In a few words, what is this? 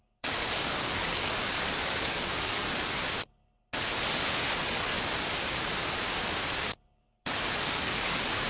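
static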